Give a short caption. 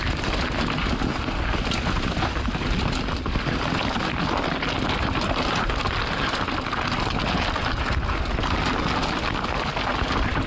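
Mountain bike rolling fast downhill over loose stones and dry leaves: a steady crunch and clatter of tyres on rock and gravel, with the bike rattling over the bumps and wind rumbling on the microphone.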